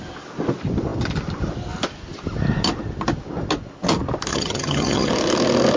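Sailboat's sheet winch being worked to trim the sail: a few sharp clicks around the middle, then a steady rushing noise through the last second and a half.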